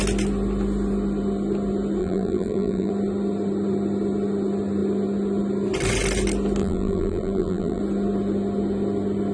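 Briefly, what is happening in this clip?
Industrial lockstitch sewing machine stitching braided trim onto satin.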